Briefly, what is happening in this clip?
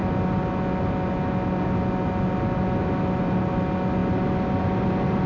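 Electric motor and propeller of a foam FPV flying wing, recorded by the onboard camera in flight, running at a steady pitch and mixed with loud wind rush over the microphone.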